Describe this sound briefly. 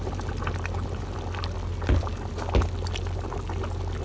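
Stew bubbling and simmering in a cauldron over a wood fire, a steady bubbling with many small pops.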